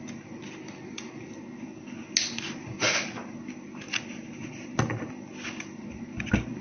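Pliers gripping and bending thin 0.6 mm stainless-steel wire: about five small, sharp metallic clicks, one of them a short scrape.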